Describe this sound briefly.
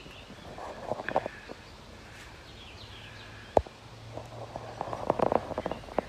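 Small birds chirping in the background throughout.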